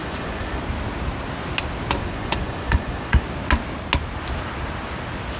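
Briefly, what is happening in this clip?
Hatchet chopping at a wooden stake.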